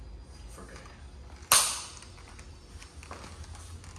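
A single sharp smack about two seconds in, over a low steady hum.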